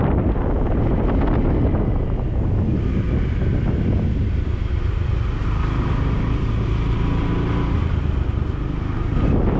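A motor vehicle running with wind rushing over the microphone: a steady low rumble throughout, with a faint steady whine appearing about halfway through.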